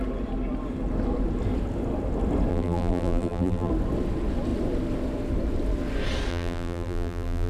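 Steady, low, rumbling wind-and-water ambience. About six seconds in, a hissing rush swells and fades, like a gust or a wave washing in.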